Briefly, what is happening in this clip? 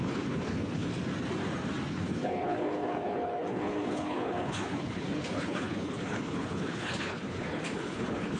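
Long string of loaded oil tank cars rolling slowly past with a steady rumble and clicking wheels over the rail joints.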